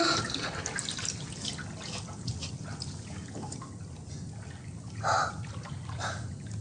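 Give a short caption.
Water dripping and trickling in a bathtub, quietly.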